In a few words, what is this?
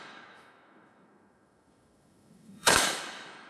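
rifle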